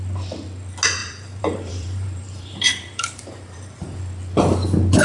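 Scattered light metallic clicks and clinks of an outboard's shift-rod clamp and linkage being fiddled into line by hand, with a louder cluster of clicks near the end.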